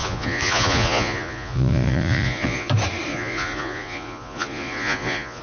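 Handling of a wooden beehive and its lid: two scraping swishes of wood, a low creak about one and a half seconds in, then a sharp knock, followed by fainter rubbing and handling.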